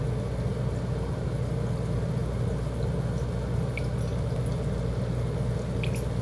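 Hamburger patties sizzling in a frying pan over a steady low hum, with a few faint clicks as a metal measuring spoon touches a stainless bowl while soy sauce and mirin are measured in.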